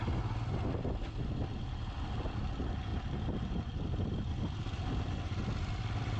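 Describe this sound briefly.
Motorcycle running under way, a steady low engine note with irregular clattering and buffeting over it.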